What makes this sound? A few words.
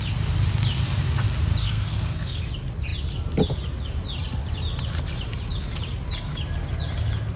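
bird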